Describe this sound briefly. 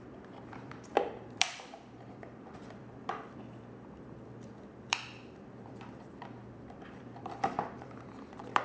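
Hands prying a clear plastic earbud tray out of a cardboard box.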